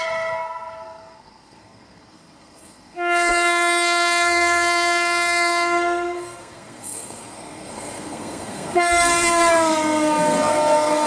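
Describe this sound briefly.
Indian Railways electric locomotive sounding its multi-tone horn in three long blasts as it approaches at speed. The last blast drops in pitch as the locomotive passes, and the rush and rumble of the train running through follows.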